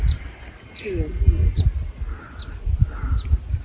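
A small bird calling faintly: short high chirps repeated roughly every three-quarters of a second, over a low rumble.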